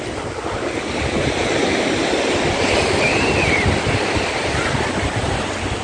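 Steady wash of sea surf with wind buffeting the microphone, and a brief high chirp that rises and falls about halfway through.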